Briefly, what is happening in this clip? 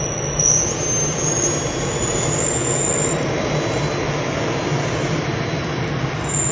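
1:5 scale BVM L-39 Albatross model jet's miniature turbine engine running. It makes a steady rushing roar under a high whine that climbs and drops in pitch several times.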